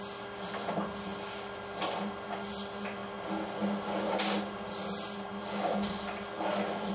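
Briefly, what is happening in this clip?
Sewer inspection camera being retrieved, its push cable pulled back out of the pipe: irregular clicks and knocks, a few louder sharp ones, over a steady low hum.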